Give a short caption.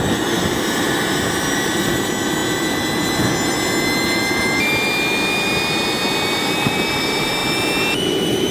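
Three small model turbojet engines on a go-kart running: a steady jet roar with turbine whines that climb in pitch in small steps.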